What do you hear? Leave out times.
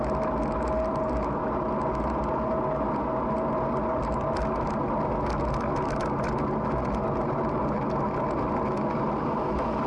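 Steady road noise while riding: a low rumble with a constant whine and light crackling ticks throughout.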